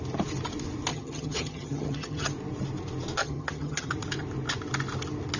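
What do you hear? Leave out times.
A steel piston ring being worked over a piston along a plastic-bottle guide strip.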